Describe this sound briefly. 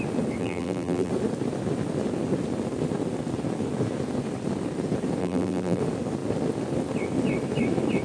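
Heavy rain falling steadily, a dense even hiss.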